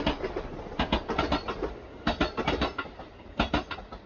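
Electric passenger train passing on the tracks, its wheels clicking over the rail joints in quick pairs and clusters over a low rumble. The clatter thins out near the end as the last car goes by.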